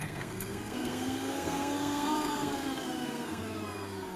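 Electric mixer grinder (mixie) motor whirring as it grinds sautéed beetroot with lemon juice into a soft chutney paste. The whine rises in pitch over the first two seconds, then slowly sinks as the blades work the load.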